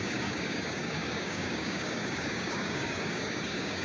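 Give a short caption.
Steady rush of a rocky river and waterfall, with no break.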